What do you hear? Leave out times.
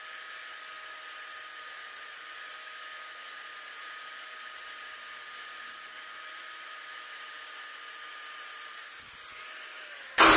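Corded electric drill spinning a bottle-shaped grinding stone to grind out the bearing seat in an alloy bicycle hub.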